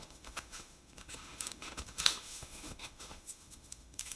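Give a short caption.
Close-miked gum chewing mixed with irregular sharp clicks and crinkles from a Trident gum pack being handled and opened.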